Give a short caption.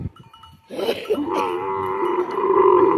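Dromedary camel calling.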